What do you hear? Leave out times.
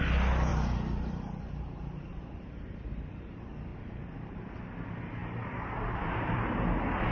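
Road traffic: motor vehicles passing one after another over a steady engine hum.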